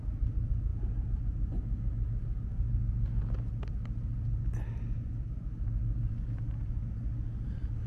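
A steady low rumble, with a few faint clicks and knocks near the middle.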